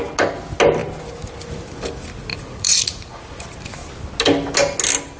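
Socket ratchet clicking in several short bursts as it backs a nut off the lower bolt of a worn front sway bar end link.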